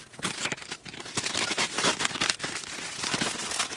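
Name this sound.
rustling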